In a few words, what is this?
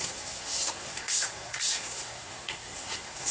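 spray bottle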